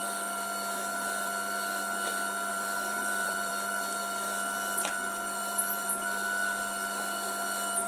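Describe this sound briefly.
A steady, unchanging hum made of a few held tones.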